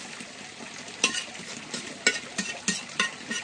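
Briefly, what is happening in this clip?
Beaten eggs with green onions sizzling in hot oil in a wok, a steady hiss.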